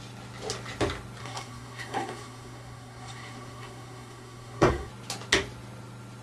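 Small clicks and knocks of a plastic snorkel and dive mask being handled while a rubber ring is worked onto the snorkel tube, with two sharper clicks about two-thirds of the way through. A low steady hum runs underneath.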